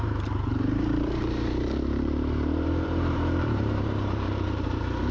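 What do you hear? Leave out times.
Husqvarna FE501's single-cylinder four-stroke engine running as the bike is ridden, its pitch rising and falling again and again with the throttle, with some clatter over it.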